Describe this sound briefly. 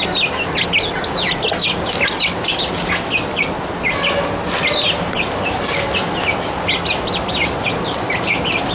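Backyard chickens clucking.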